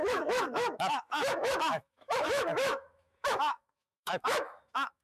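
German Shepherd barking aggressively in a guard response to a mock threat against its owner: a fast run of barks for about two seconds, then single barks with short gaps.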